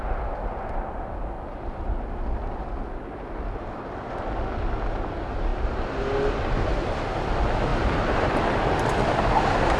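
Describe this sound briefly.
Jeep Grand Cherokee SUVs driving on a dirt trail: engine and tyre-on-gravel noise that builds as they pass.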